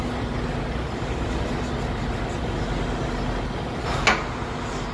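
Semi truck's diesel engine idling steadily, heard from inside the cab, with a short sharp knock about four seconds in.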